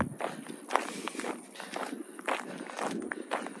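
Footsteps of a person walking at an easy pace, about two steps a second.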